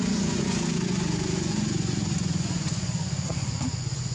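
An engine running steadily with a low, pulsing drone that slowly fades.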